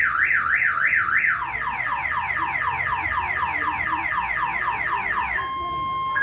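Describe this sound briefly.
Car alarm siren going off, cycling through its patterns.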